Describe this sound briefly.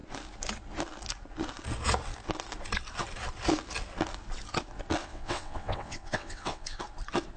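Ice dusted with matcha powder being bitten and chewed close to a clip-on microphone: a continuous run of crisp crunches and crackles.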